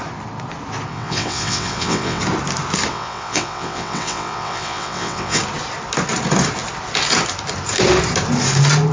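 Packing tape being picked at and peeled off the top seam of a large cardboard box, with scratching and rustling of the cardboard under the hands. The handling gets busier toward the end, the loudest sound a sharp crack about seven and a half seconds in.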